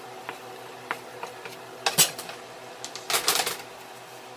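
Mussel shells clattering against each other and the stainless steel pan as they are stirred with a wooden spoon: a few light clicks, a sharp knock about two seconds in and a quick burst of clatter just after three seconds, over a steady hum.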